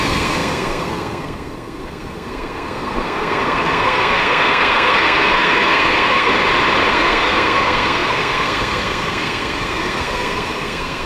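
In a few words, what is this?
ocean surf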